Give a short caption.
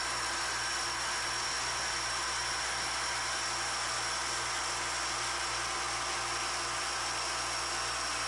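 Alexander Model 3A pantograph engraving and milling machine running, its spindle driving an engraving cutter through a metal watch-dial chapter ring to cut the outer edge: a loud, steady machine whine with a high tone.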